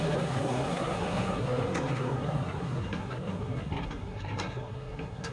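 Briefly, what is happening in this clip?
John Deere 5050 D tractor's three-cylinder diesel engine running under load as it pulls a trolley heaped with earth.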